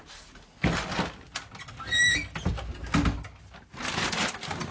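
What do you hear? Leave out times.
A house door being opened and shut.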